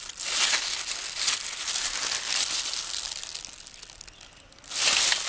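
Plastic glove crinkling and wet wax honeycomb squishing as a hand squeezes the comb over a metal mesh strainer. The crackle comes in uneven bursts, eases off about four seconds in, then picks up again.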